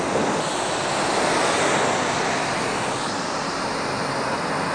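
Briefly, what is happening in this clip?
Pressure-washer jet spraying water onto a car's bodywork, rinsing off snow foam.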